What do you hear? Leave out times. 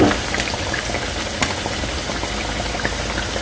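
Beer-battered haddock fillets deep frying in hot oil, a steady sizzle and bubbling. A few short knocks and clicks come through it as metal tongs lift the finished, golden-brown fillets out of the pan.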